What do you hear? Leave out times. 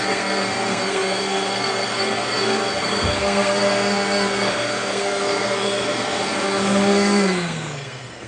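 DeWalt random orbital sander running steadily with 80-grit paper against the edge of a walnut board.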